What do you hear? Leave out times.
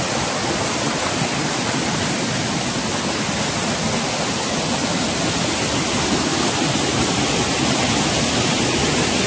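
Forest stream rushing over rocks and small falls.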